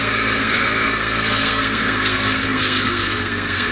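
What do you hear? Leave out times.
ATV engine running under way.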